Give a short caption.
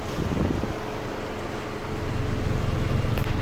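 Knocks and clicks from handling a parked car.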